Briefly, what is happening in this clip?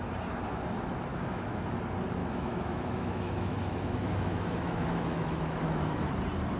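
Road traffic: cars and other motor vehicles passing on a busy multi-lane road, a steady mix of engines and tyre noise.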